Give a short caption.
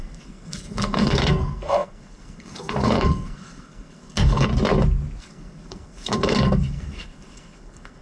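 Sharp metal clicks of tools being handled.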